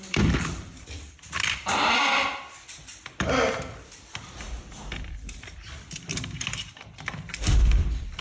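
Cockatoos' beaks knocking, clicking and rattling a hanging plastic ball toy, with a few heavier thunks as the ball is shoved and swings.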